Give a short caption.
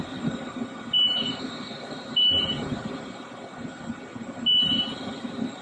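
Haas VF2SS CNC vertical mill machining razor base plates.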